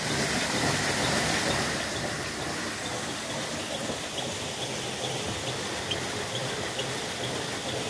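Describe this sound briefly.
Water rushing and splashing beneath a water-powered stone mill, driving its wheel.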